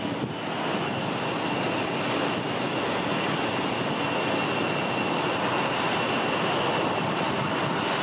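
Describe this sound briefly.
Jet airliner engines running.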